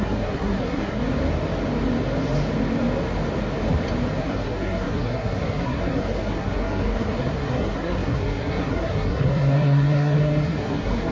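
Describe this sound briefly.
Class 323 electric multiple unit running along the line, heard from on board: a steady rumble of the train in motion.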